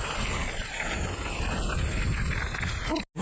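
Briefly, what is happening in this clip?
Wind buffeting the microphone over the rumble and crunch of tyres rolling along a dirt and gravel track, surging and easing unevenly.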